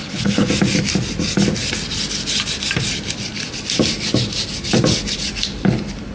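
Gloved hand rubbing salt into a butterflied raw trout on a plate: repeated scratchy rubbing strokes with a few soft knocks of the hand against the fish and plate.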